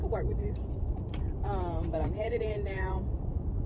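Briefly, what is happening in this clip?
Steady low road and engine rumble inside a moving car's cabin.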